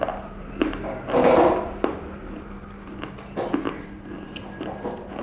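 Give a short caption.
Close-miked chewing of crunchy baked clay pot fragments: scattered small crunches and crackles.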